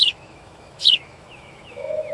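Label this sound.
bird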